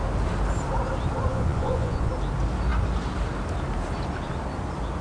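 Outdoor ambience: a steady low rumble with faint, scattered bird calls.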